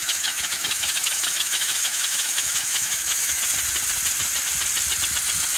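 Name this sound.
flare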